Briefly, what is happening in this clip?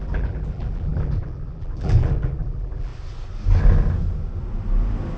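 Morris Vermaport lift's sliding doors closing.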